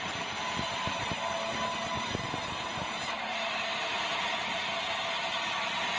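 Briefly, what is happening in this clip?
Sawmill band saw running and ripping a debarked meranti board that is fed over steel rollers: a steady loud mechanical noise with clattering.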